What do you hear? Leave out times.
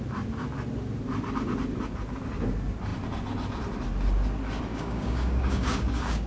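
Stiff bristle flat brush scrubbing acrylic paint across a canvas in quick, scratchy strokes as the sky clouds are blended.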